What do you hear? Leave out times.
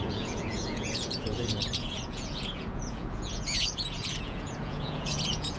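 Many small caged birds chirping at once in a dense, constant chatter of short high calls.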